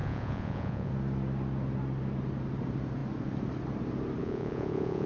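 An engine running steadily, with a higher, louder engine note building up near the end.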